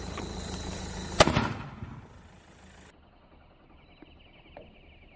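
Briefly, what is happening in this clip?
Sony Fireworks "Poland" sky-shot shells firing.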